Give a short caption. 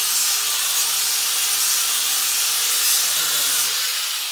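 Angle grinder grinding down wood at a doorway threshold: a dense steady hiss over a low motor hum.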